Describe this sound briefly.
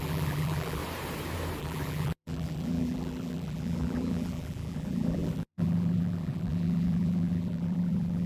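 Motorboat engine running steadily at cruising speed over the rush of churning wake water and wind.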